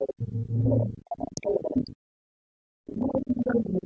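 A muffled, dull-sounding voice with almost no treble, in two stretches broken by about a second of dead silence in the middle.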